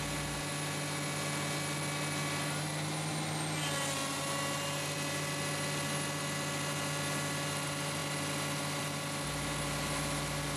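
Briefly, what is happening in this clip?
Komatsu PC410LC-5 excavator's diesel engine running steadily under load from its hydraulic pumps.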